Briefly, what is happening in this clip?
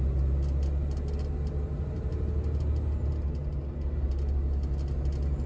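Caterpillar diesel engine of a Denning Phoenix low-floor bus heard from inside the passenger cabin, a steady low rumble whose pitch rises and falls as the bus speeds up and slows.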